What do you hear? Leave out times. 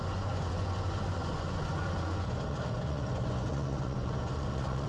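Mini stock race car's four-cylinder engine, heard loud from inside the cockpit at a fairly steady pitch.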